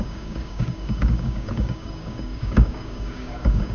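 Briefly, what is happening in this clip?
Computer keyboard being typed on: irregular clicks and taps, some louder knocks among them, over a low steady hum.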